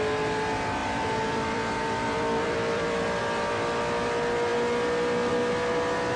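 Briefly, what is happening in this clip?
Ford Mustang race car's engine heard from inside the cockpit at full racing pace.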